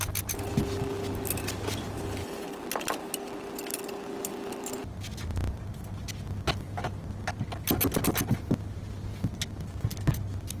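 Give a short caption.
Metal clinks, knocks and scrapes as a steel cylinder-mower frame is handled and the nuts and bolts on its side plate are undone with hand tools. Many sharp clicks come irregularly throughout.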